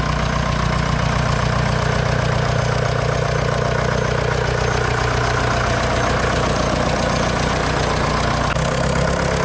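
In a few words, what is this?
tractor engine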